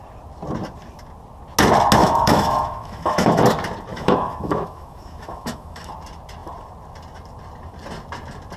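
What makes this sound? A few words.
cordless drill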